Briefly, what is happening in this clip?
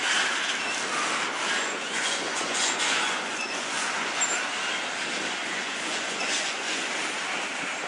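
Double-stack intermodal container cars rolling past on steel wheels: a steady rumbling rush of wheels on rail.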